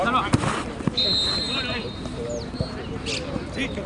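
Football players shouting during play, with a sharp thud of a ball being kicked about half a second in. A high, steady whistle tone sounds for about a second, starting just after the first second.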